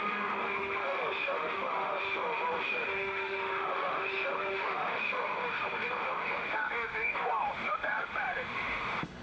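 CB radio base station receiving skip: distant voices come through garbled and overlapping under static, with a steady heterodyne whistle, and a lower tone for about the first five seconds. The received signal cuts off sharply about nine seconds in.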